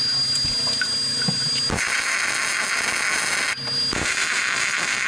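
MIG welder arc crackling and hissing as a weld is run on thick steel plate, in stitches that stop briefly about two seconds in and again about four seconds in. The welder is a 240-volt, 180-amp machine.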